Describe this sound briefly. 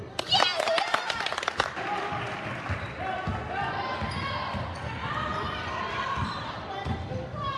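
Game sounds in a school gymnasium: a basketball bouncing on the hardwood floor, spectators' voices, and several stretches of high, sharp squeaks from players' sneakers on the court, all echoing in the hall.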